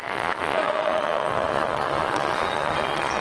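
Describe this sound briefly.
Table tennis ball clicking off bats and the table during a rally.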